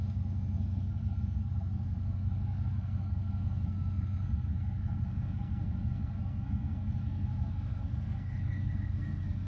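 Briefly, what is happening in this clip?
LS2 V8 crate engine in a 1967 Camaro idling steadily.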